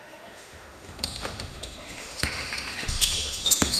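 Basketball bouncing on a hardwood gym floor: a few irregular thuds starting about a second in. High sneaker squeaks on the court come near the end, with voices echoing in the hall.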